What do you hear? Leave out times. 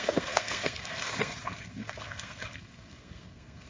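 German Shepherd dog splashing as it wades through a shallow pool.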